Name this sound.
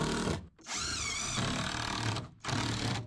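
impact driver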